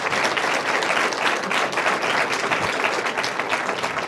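An audience applauding: many hands clapping steadily, beginning to die away near the end.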